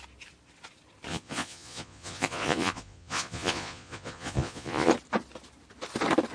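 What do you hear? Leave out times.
Makeup products and their boxes, tubes, compacts and plastic and foil packaging being picked up and set down on flattened cardboard: irregular light clicks, taps and clatter with some rustling and crinkling of packaging.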